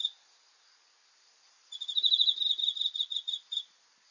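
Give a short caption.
A cricket singing.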